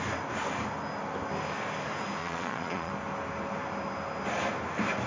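Bosch BGS21X320 bagless canister vacuum cleaner running steadily while its floor nozzle is pushed over a hard floor, with a few louder scuffs near the end.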